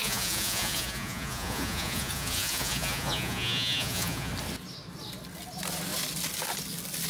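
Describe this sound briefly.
Hands crumbling dry dirt chunks into a basin of water.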